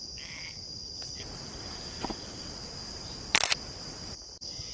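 Steady, high-pitched drone of insects, with one short, sharp crackle about three and a half seconds in.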